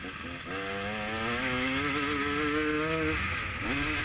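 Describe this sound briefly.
KTM 150 SX two-stroke motocross engine heard from the rider's onboard camera, revving up and dropping back again and again as the throttle opens and closes and the gears change, with a few short knocks along the way.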